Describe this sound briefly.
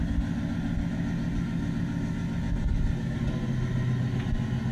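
Recorded submarine diesel engine running steadily, played back over the engine room's loudspeakers as a low, even hum.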